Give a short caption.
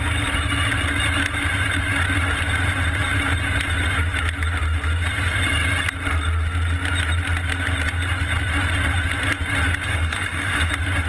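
Vintage supermodified race car's engine running steadily at low speed, heard loud and close from a camera mounted on the car.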